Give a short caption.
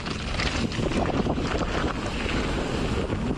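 Wind buffeting the microphone as a Fezzari La Sal Peak mountain bike descends a fast dirt trail, with a constant low rumble of tyres on the ground and many small clicks and rattles from the bike.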